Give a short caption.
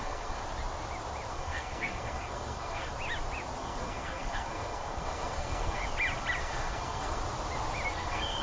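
Waterfowl calling: many short calls scattered through the whole stretch, over a steady background of noise and low rumble.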